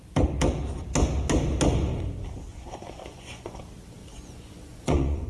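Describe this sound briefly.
Claw hammer driving small nails through a plywood hinge-mortise template into the edge of a wooden door.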